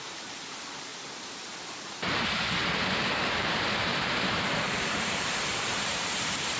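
Steady rushing and splashing of a narrow waterfall running at low flow down a rock face. It is fainter at first, becomes close and much louder about two seconds in, and drops back sharply near the end.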